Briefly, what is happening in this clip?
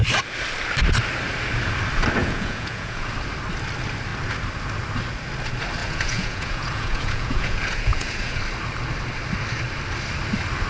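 Whitewater and breaking waves washing around a windsurf board heading out through the surf, with wind buffeting the rig-mounted camera's microphone.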